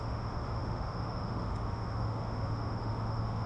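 Steady outdoor background: a constant high-pitched insect drone over a low steady hum, with a faint tick right at the start.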